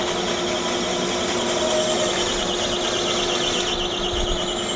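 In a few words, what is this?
bandsaw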